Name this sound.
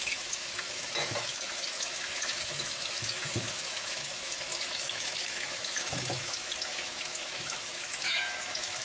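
frying oil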